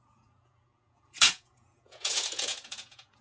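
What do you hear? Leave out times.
Fishing rod sections clicking and clattering against each other and on the table as they are handled.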